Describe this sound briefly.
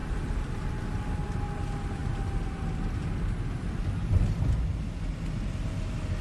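Steady rumble of road traffic.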